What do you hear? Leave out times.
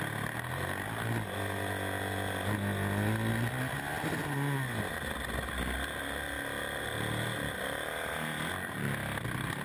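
Onboard sound of a 450 cc single-cylinder supermoto engine revving hard and dropping back again and again as the bike accelerates out of corners and brakes into the next.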